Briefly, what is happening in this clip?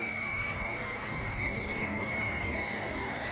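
Jet engines of a Boeing VC-25A (747-200 airliner) on final approach.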